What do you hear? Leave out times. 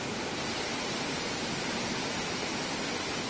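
Mountain stream cascading down a rocky waterfall.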